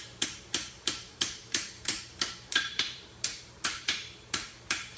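Farrier's hand hammer striking a hot horseshoe on an anvil, bumping the toe, in a steady run of blows about three a second, each with a short metallic ring.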